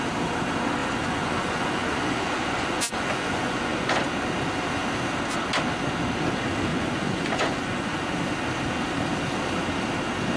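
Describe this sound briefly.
A few sharp clicks of handling.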